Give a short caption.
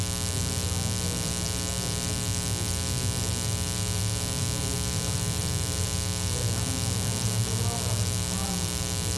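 Loud, steady electrical mains hum and buzz in the audio feed, a dense stack of even tones that never changes and masks almost everything else.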